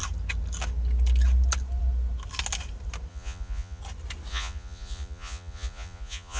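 Crunching bites and chewing of a raw sweet mini pepper close to the microphone, heard as scattered crisp clicks. A low rumble runs underneath and swells about half a second in.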